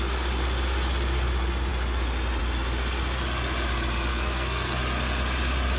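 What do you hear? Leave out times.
Hoa Mai light truck's engine running low and steady under a load of acacia logs as the truck crawls over a rough dirt track.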